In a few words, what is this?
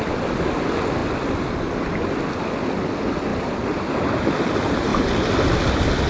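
river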